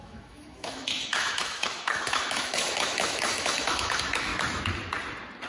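A few people clapping: a quick, uneven run of sharp handclaps starts about half a second in, about four or five a second, and thins out and stops near the end.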